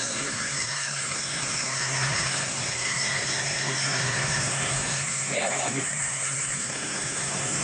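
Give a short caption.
Honda GP160 single-cylinder four-stroke engine running steadily, driving a concrete vibrator's flexible shaft and poker.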